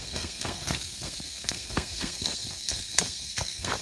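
Light-up fidget spinner spun and handled close to the microphone: a steady high hiss with irregular clicks and taps.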